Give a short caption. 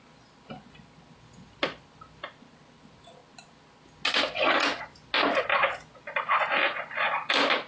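Irregular sharp clicks, taps and short scrapes of hands working a disassembled smartphone's plastic housing and circuit board with a small precision screwdriver.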